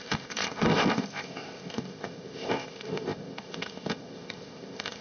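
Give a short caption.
Handling noise from a camera being picked up and set back in place.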